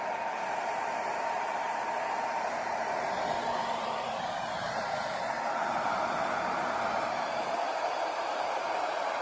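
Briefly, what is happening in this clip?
Hand-held hair dryer running steadily, blowing warm air onto a wet guinea pig's fur, its airflow carrying a faint steady whine.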